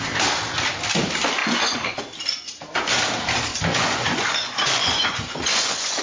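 Repeated crashing and smashing of household objects, with glass breaking and clinking among the dense run of impacts.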